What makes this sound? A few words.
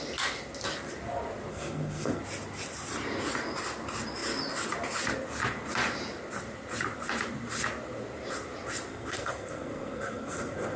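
clicks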